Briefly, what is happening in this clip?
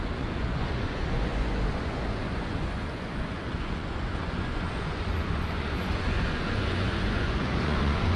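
Steady city road traffic at a busy crossing.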